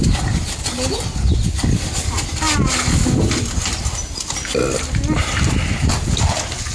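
Trowels scraping and tapping wet cement plaster onto a brick wall, making scattered short clicks and scrapes. A few short animal calls sound in the background, about two and a half seconds in and again about four and a half seconds in.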